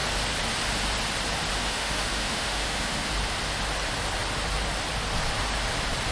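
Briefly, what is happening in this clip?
Heavy torrential rain pouring steadily onto a palm-thatch roof and running off its edge. It is a dense, even hiss.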